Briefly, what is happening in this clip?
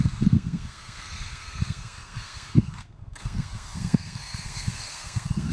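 Handheld cordless drill running in uneven spurts against a rusty cast-iron fire hydrant, working off rust and old paint to prepare it for painting, over a rough, uneven low rumble.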